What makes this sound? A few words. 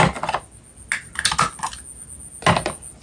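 plastic toys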